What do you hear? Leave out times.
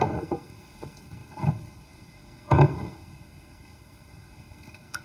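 Glass mixing bowls being handled and set down on a countertop.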